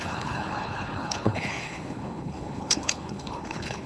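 Wooden toy train cars rolling along wooden track, with a few light clicks, some in close pairs, as the wheels pass over the track joints, over a steady background hiss.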